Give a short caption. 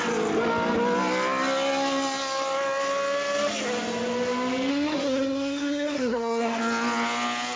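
Historic Formula 1 cars' engines at full throttle. The pitch climbs through each gear and drops sharply at every upshift, again and again, with more than one car at once in places.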